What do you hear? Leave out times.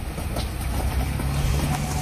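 Vehicle driving slowly on a wet road: a low steady engine and tyre rumble that grows slightly louder.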